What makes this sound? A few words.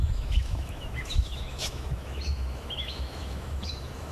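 bird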